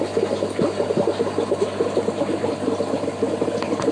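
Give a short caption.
Aquarium filter running: a steady churning and trickling of water with small ticks and bubbles, over a faint low hum.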